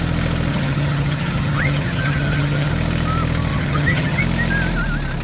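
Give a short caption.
Tractor-style engine idling steadily.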